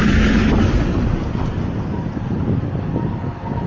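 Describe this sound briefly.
City street traffic.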